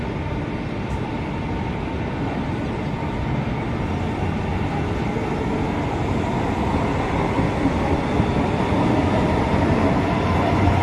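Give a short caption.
SMRT C151 electric metro train departing the station and accelerating along the viaduct, its running noise growing steadily louder.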